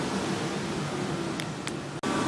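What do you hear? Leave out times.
A South Western Railway Class 450 electric train at close range, giving off a steady mechanical noise with a hum.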